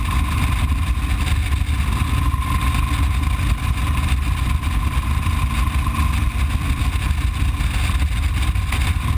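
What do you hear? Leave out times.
Motorcycle riding steadily at road speed, heard from the bike itself: a continuous engine drone buried in heavy wind rumble on the microphone, with a thin steady whine running through it.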